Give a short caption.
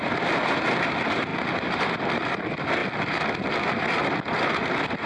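Strong wind buffeting the microphone on an offshore sailing yacht in rough sea: a steady, dense rush with frequent brief crackles.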